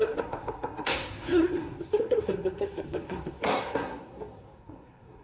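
An elastic rubber band snapping against a person's body twice, sharp smacks about a second in and at three and a half seconds in, the second the louder. Between the snaps come short, muffled vocal sounds from the person being hit, held back rather than screamed.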